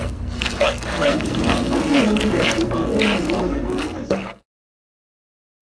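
Wooden spoon stirring sauce-coated pasta shells in a skillet: irregular wet squishing and light scraping, stopping abruptly about four and a half seconds in.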